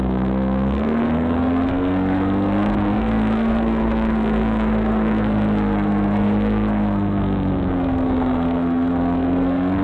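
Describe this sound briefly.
VW-powered woods buggy's engine, heard from on board, running loud as the buggy drives a rough dirt trail.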